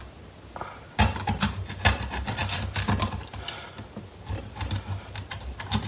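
Kitchen knife scoring a whole fish on a cutting board: a string of light, irregular clicks and taps as the blade slices slits in the skin and knocks against the board, busiest from just after a second in.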